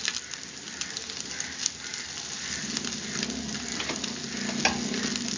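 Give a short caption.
Chicken pieces sizzling with a steady crackle in a nonstick frying pan, the cooking water boiled off so they now fry in the oil.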